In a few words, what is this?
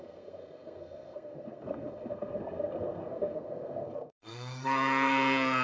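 calf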